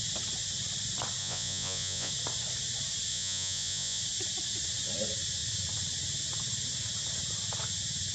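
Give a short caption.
Steady high-pitched insect chorus drones throughout over a low steady rumble, with scattered faint clicks and rustles.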